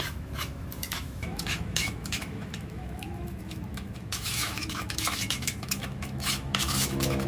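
Small metal trowel stirring and scraping wet cement mortar in a plastic tub: a run of quick clicks and scrapes, thickening into denser scraping from about halfway through to near the end.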